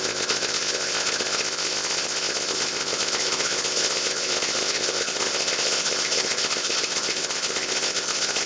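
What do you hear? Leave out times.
Four-blade chaff cutter driven by a 5 HP electric motor, running steadily while chopping green fodder for silage, the cut fodder blowing out of its flywheel chute.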